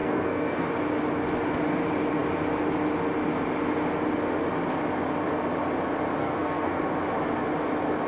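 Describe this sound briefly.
An 83-year-old Baby Axelson lathe running, spinning an aluminum bar held in a four-jaw chuck: a steady mechanical running sound.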